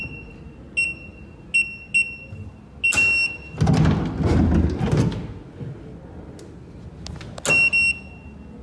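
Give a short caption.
Secustone fingerprint smart lock's keypad beeping.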